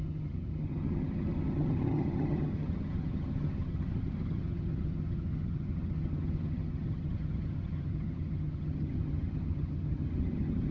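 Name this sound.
motorcycle engine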